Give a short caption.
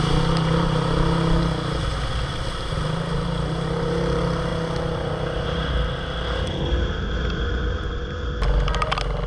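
Kawasaki Fury 125 motorcycle engine running steadily at held revs with its muffler fully submerged in floodwater, dipping briefly a few times. The rider holds the brake and keeps it revving so exhaust pressure stops water entering the engine through the exhaust.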